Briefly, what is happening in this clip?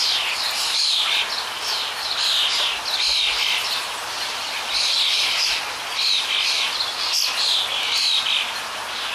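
A chorus of songbirds chirping and calling over a steady background hiss.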